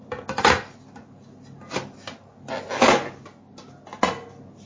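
Knocks and clatters of a serving plate against a fluted metal cake pan as the two are flipped over and handled, with the loudest knock about three seconds in and lighter ones before and after.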